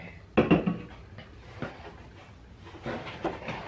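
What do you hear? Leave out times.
Aluminium drink cans and shot bottles handled and set down on a wooden table, with rummaging in a cardboard box: a few scattered knocks over rustling.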